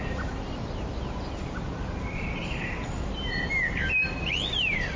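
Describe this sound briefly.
Small birds chirping and calling outdoors, a steady run of short high chirps and whistles, with a few louder calls, over a steady low background rumble.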